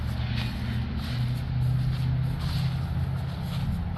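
Steady low hum like a distant engine or traffic, with faint soft strokes about every half second, like footsteps swishing on grass.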